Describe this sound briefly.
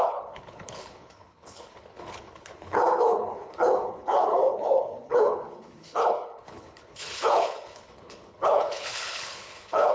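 Dogs in a kennel barking, about fifteen short barks at irregular intervals.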